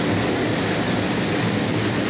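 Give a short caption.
Märklin H0 model trains running on the layout's metal track: a steady rumble of small wheels with the whir of the locomotive motors.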